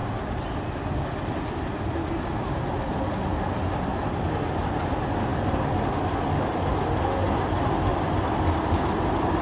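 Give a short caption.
NSW 44 class diesel-electric locomotive.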